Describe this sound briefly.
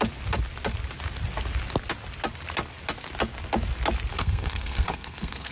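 Knife chopping at a wooden pole held against a log.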